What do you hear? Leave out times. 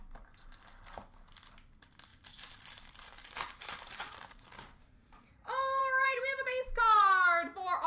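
Trading-card box and wrapper packaging being handled and torn open: many small crinkles and clicks.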